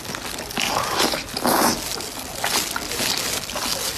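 Mouth sounds of biting and chewing braised pork belly, in irregular short bursts with the loudest just under two seconds in, mixed with the crinkle of a disposable plastic glove handling the meat.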